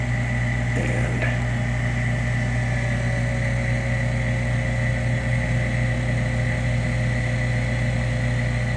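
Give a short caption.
1985 Jaguar XJS climate-control servo motor running while a momentary switch is held, driving the system from heat into cool mode.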